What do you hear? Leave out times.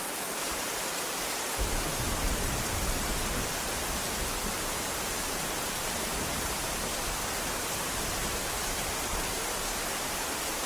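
Steady rain with an even hiss, and rolls of thunder.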